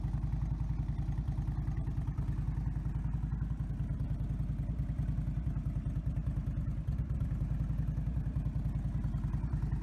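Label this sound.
motorcycle engine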